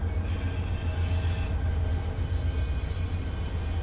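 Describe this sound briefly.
Diesel locomotives of a freight train passing with a steady, deep engine rumble.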